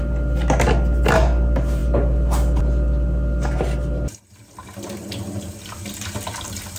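A few light knocks as plums are set into a plastic colander, over a low steady hum. About halfway through the sound cuts, and a kitchen tap starts running as the fruit is rinsed under it in a stainless steel sink.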